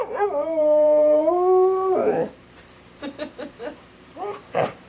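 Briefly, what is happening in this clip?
Dog howling: one long howl that rises sharply, wavers.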